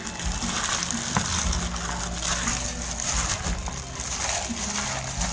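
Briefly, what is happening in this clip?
Raw duck pieces being tossed and rubbed with seasoning by a hand in a plastic glove, in a plastic basin: wet squishing and glove crinkling.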